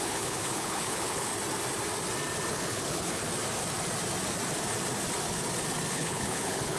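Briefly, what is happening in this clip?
Steady, dense engine noise of a rescue craft running during a night sea search.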